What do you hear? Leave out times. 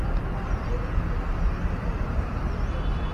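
Steady outdoor background noise, mostly a low irregular rumble, with faint high chirps over it.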